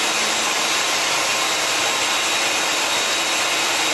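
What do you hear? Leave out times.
Electric diamond core drill on a rig stand running steadily under load, its wet core bit cutting into a concrete floor. A dense, even hiss with a steady high whine over it, holding unchanged throughout.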